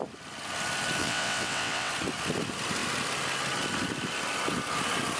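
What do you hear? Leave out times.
Lexus RX330's 3.3-litre V6 idling steadily.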